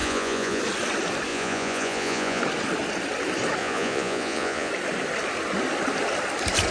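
Fast-flowing river current rushing over riffles: a steady rush of water close by.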